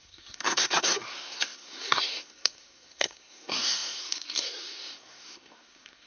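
Rough rubbing and rustling noises in short irregular spells, with two sharp clicks about two and a half and three seconds in.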